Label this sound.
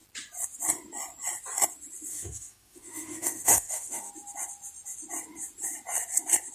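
pencil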